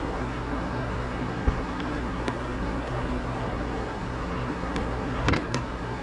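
Steady background hum of a fan or air conditioner, with light clicks of a metal fork against a plastic plate and a louder clatter about five and a half seconds in as the plate is set back down on the table.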